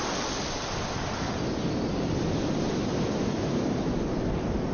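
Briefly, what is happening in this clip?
Steady rushing wind.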